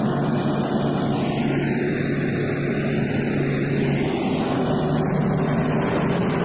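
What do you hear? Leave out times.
Komatsu hydraulic excavator's diesel engine running steadily.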